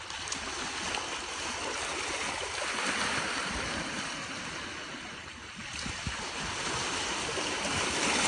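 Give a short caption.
Small sea waves washing onto the shore.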